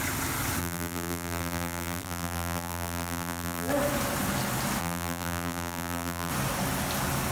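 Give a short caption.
Steady hiss of water with a low hum from the pool's machinery, an indoor pool's background sound, with faint voices now and then.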